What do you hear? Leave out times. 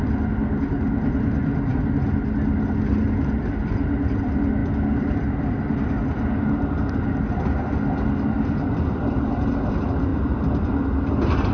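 Tobu 6050 series electric train running steadily along the line, heard from inside the leading car: a continuous rumble of wheels on rail and motor hum.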